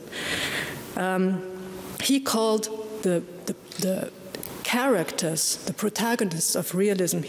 Tiergarten, Berlin, Deutschland - steyerle&lucas
Berlin, Germany, 6 February 2016